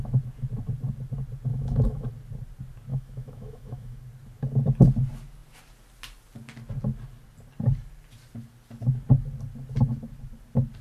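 Camera handling noise: a low rumble with irregular knocks and clicks as the camera is moved and set in place, fading out near the end.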